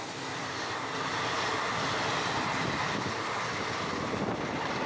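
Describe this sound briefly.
WDP4D diesel locomotive's multi-tone horn sounding in two long blasts.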